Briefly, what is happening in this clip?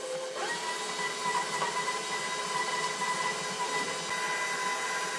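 KitchenAid Professional HD stand mixer running with its flat paddle, creaming butter and sugar.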